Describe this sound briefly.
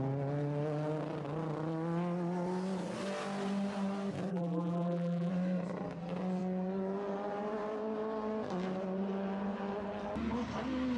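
VW Golf Mk1 race car's engine running at high revs through a cone slalom.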